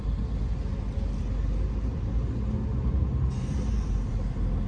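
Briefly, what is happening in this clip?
Car in city traffic: a steady low engine and road rumble.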